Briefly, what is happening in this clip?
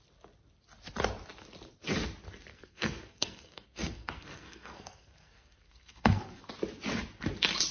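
Glossy slime mixed with clay and floam being pressed, stretched and folded by hand: a run of irregular sticky crackles, pops and squelches, broken by a few short pauses.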